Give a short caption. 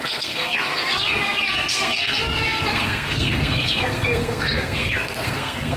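Several sparrows chirping, with many short, quick downward chirps overlapping one another.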